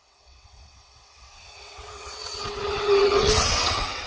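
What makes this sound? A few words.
model jet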